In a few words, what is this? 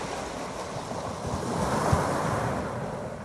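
sea waves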